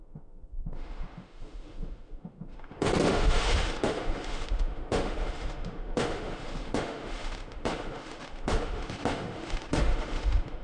Firework foreground
New year fireworks